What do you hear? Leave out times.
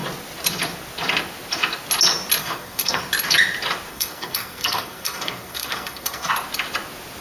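Hand ratchet wrench clicking in irregular bursts as the brake caliper's mounting bolts are run in and snugged down, with small metal tool clinks.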